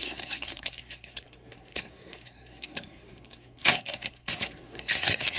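Shiny plastic wrapper of a Panini Select trading-card pack being torn open and crinkled. There is a sharp crackle about three and a half seconds in and a busier run of crinkling near the end.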